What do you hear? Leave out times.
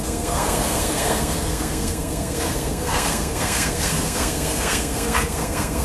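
Flour roux cooking in a skillet, sizzling softly while a wooden spoon steadily stirs and scrapes through it, with two light knocks of the spoon against the pan, over a steady low hum. The flour is being cooked out and darkening.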